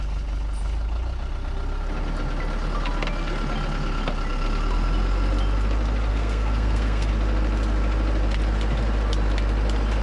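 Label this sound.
truck engine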